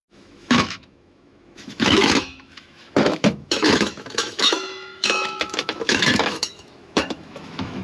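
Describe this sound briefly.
A stainless steel electric pressure-cooker inner pot and other cookware clanking and knocking as they are handled and set down on a counter.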